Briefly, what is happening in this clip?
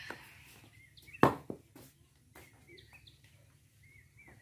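Small birds chirping over and over in short high calls.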